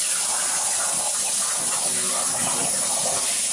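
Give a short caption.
CNC plasma cutter torch cutting 3/16-inch steel plate.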